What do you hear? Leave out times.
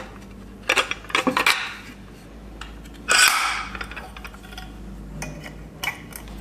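Steel fittings and coil springs of a homemade spring bow clinking and knocking as it is put together by hand, in scattered sharp clicks and taps.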